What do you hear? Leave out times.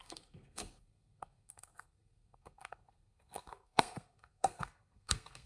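Slime being squeezed, stretched and pulled apart by hand: irregular sticky crackles and snaps in clusters.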